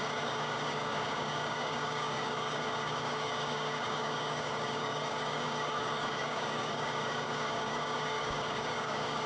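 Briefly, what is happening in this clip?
Metal lathe running steadily while its tool takes a slow-feed continuous 20-thousandths finishing cut along the outside of a gray cast iron piston. A constant hum with several held tones, unchanging throughout.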